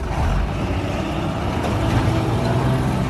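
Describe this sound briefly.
Heavy truck engine sound running at a steady idle.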